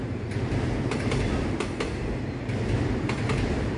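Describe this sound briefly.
SRT CRRC Qishuyan 'Ultraman' diesel-electric locomotive and its passenger coaches passing over a road level crossing. A loud, steady rumble carries rapid, regular wheel clacks over the crossing rails.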